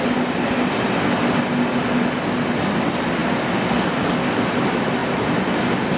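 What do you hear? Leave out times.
Indian Railways WAP-7 electric locomotive and its double-decker coaches rolling past at speed, a loud, steady rumble of wheels on rail with some clatter and wheel squeal.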